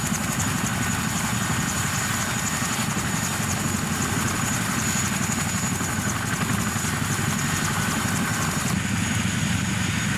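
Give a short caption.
CH-47 Chinook tandem-rotor helicopters running, with a rapid, steady beat from the rotors. The sound shifts abruptly several times.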